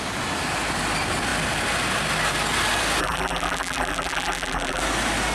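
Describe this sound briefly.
Heavy diesel trucks passing one after another on a highway, engines running over tyre and road noise.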